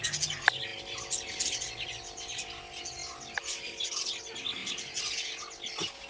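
Small birds chirping and twittering continuously, many short calls overlapping, over a faint steady hum. Two sharp clicks stand out, one about half a second in and one about halfway through.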